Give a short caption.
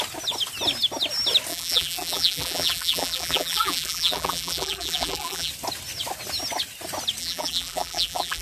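Chickens calling.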